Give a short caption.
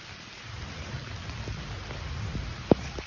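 Light rain falling in a steady hiss.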